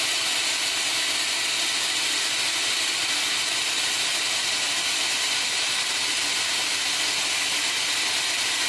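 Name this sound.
blender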